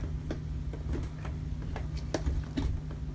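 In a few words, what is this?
canvas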